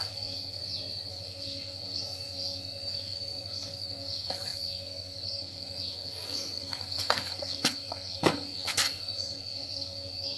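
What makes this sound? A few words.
insect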